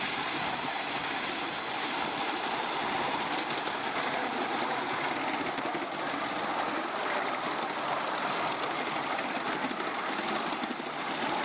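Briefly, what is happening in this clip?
Live steam scale model of East Tennessee & Western North Carolina Railroad locomotive #12 running at speed, heard from on board: a steady, loud running noise of the working engine and its wheels on the rails.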